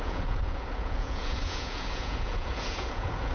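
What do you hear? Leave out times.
Tatra 8x8 trial truck's diesel engine running under load as the truck crawls through a steep ditch.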